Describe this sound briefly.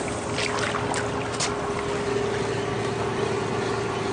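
Ambience on a small fishing boat on open water: a hiss of wind and water under a steady, even hum.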